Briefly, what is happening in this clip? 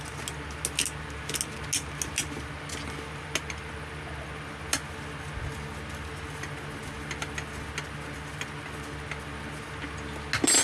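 Steel rods clinking and rattling against each other as they are handled and fitted together by hand, in scattered clusters of sharp metallic clicks.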